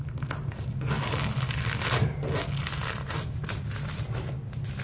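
Crunchy green bead slime being stretched and squeezed by hand, its beads crackling and popping in a dense, irregular crunch.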